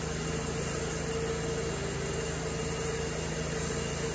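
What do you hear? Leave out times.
Cook's MP-32 portable band sawmill running steadily, its engine driving the band blade through a log.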